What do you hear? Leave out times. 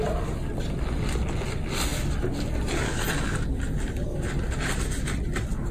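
Soft, irregular brushing and light scratching of a Chinese painting brush dabbing and stroking on paper, over a steady low room hum.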